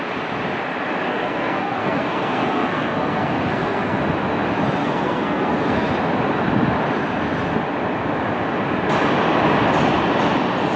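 Airbus A320 jet engines running, heard from a distance as a steady rushing roar. About nine or nine and a half seconds in it grows a little louder and brighter.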